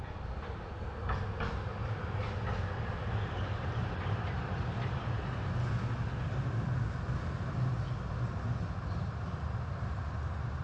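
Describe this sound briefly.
Tram running on street track.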